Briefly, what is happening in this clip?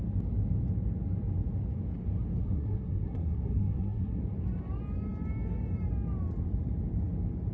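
Steady low rumble of engine and airflow noise inside the cabin of an Airbus A320 airliner on descent, with a faint steady hum.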